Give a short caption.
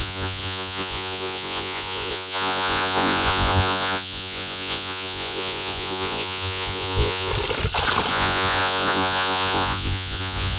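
Water gushing from the discharge pipe of a newly installed electric pump, splashing onto the ground and pouring into a plastic bucket held under the stream.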